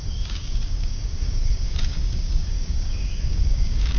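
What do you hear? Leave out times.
Steady high-pitched insect drone over a low rumble on the microphone, with a few faint ticks.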